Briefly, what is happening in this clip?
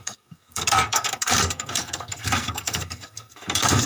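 Plastic freezer shelf in a fridge being wrenched and rattled by hand, in bouts of clicking, knocking and scraping of plastic.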